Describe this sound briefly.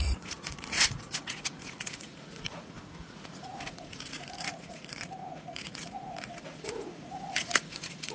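Wooden spatula scraping and clicking against a small aluminium pan while baking soda is stirred into melted sugar for dalgona candy. A hen clucks softly in the background at short intervals.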